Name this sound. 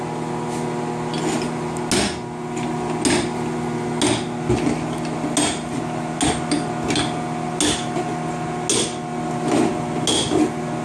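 microwave oven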